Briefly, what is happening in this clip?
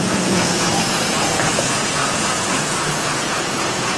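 Model railway trains running on the layout.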